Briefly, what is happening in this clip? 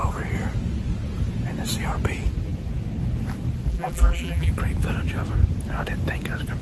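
A man whispering in short hushed phrases, with a low rumble underneath.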